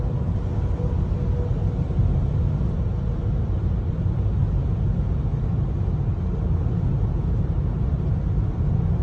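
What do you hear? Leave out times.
Steady road and tyre rumble inside the cabin of a 2022 Tesla Model 3 cruising at highway speed.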